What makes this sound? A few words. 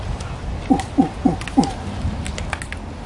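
human voice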